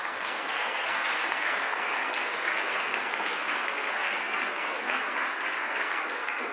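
Audience applauding at the end of a keynote talk, steady clapping for about seven seconds that fades away near the end.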